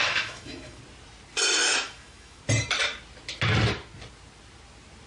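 Dry dog food being scooped out of a plastic storage bin and poured into a dog bowl, heard as four short noisy bursts, the last the loudest.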